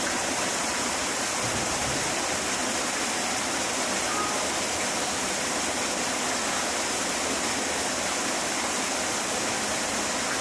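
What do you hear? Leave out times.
Steady rushing of running water, even and unbroken throughout.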